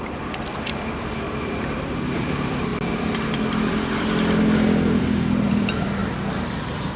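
A motor engine passing by: a steady low hum that grows louder to a peak about four and a half seconds in, then fades.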